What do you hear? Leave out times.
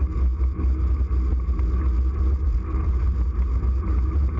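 Wind rushing over the microphone of a camera mounted on a moving bicycle, a loud, steady rumble with a few brief dips.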